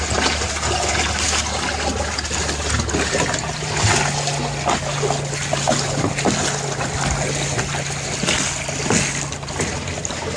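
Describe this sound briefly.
Water rushing and slapping irregularly against the hull of a Telstar 35 trimaran under sail, over a steady low hum.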